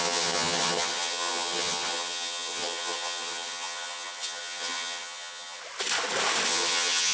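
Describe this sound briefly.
African forest elephant wading across a river, splashing water close to the microphone.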